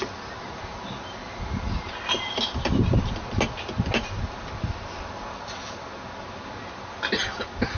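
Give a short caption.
Scattered light clinks and knocks of cups, glasses and cutlery on a café table, over a quiet steady background.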